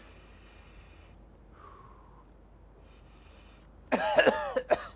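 A man coughs and clears his throat, loud and brief, about four seconds in, after a faint steady hiss.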